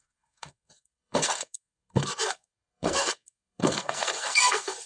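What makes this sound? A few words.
balloon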